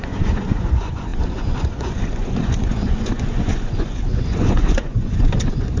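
Mountain bike rolling over concrete, heard as a low tyre rumble mixed with wind buffeting the action camera's microphone, with a few light knocks near the end.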